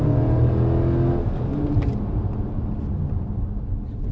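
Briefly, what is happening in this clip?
Dodge Charger V8 moving at low speed, a steady engine rumble with road noise.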